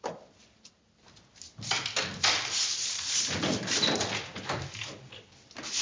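A wooden apartment door being opened and pulled shut by its handle, with clicks of the handle and latch.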